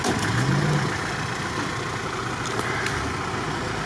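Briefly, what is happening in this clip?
Lada Niva's engine running at low speed as it crawls through a forest rut.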